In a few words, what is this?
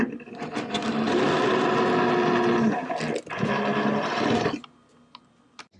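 drill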